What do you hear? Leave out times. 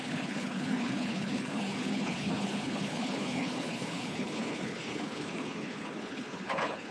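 JCB wheel loader's diesel engine working under load as its round-timber grab lifts logs from a timber lorry.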